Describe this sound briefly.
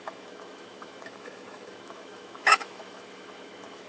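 Irregular small clicks and clinks of a printed circuit board with metal header pins being handled, set down on the bench and touched by a soldering iron and solder wire, with a faint steady hum underneath.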